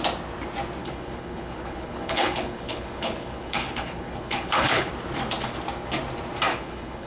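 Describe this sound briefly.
Irregular metallic clicks and clinks as a 120 mm case fan is set into a steel PC case and its mounting screws are started with a screwdriver.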